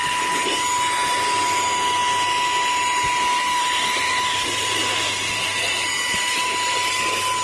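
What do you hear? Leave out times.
Saker 3-in-1 cordless mini handheld vacuum with a brushless motor running on its high setting: a steady high-pitched motor whine over rushing air as it picks up dried cheese crumbs from a rubber car floor mat.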